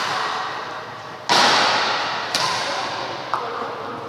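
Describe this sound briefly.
Badminton racket strings striking a shuttlecock.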